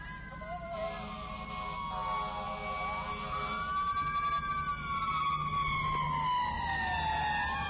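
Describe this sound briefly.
Several emergency-vehicle sirens wailing at once, their pitches rising and falling in slow overlapping sweeps.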